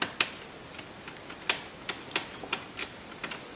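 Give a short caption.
Irregular small clicks and ticks with light scrapes as a small screwdriver works the tiny screws out of a Toshiba Satellite C655D laptop's plastic screen bezel.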